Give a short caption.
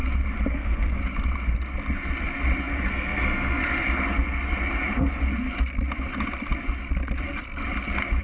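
Mountain bike rolling downhill over grass, heard from a bike-mounted action camera: a steady rush of wind rumble on the microphone with the rattle and rolling noise of the knobby tyres and bike.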